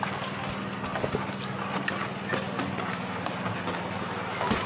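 Footsteps on wooden steps and decking: irregular knocks of shoes on the boards, over a steady low hum.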